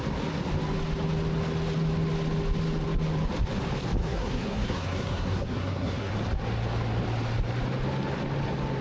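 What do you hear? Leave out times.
Small river boat's outboard motor running steadily under way.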